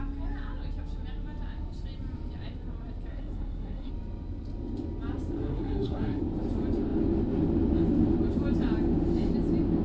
Berlin-Friedrichshain, Berlijn, Duitsland - 1 minute S-Bahn trip.
1 minute S-Bahn trip from Treptower Park to Ostkreuz. Binaural recording.
13 September 2012, 23:15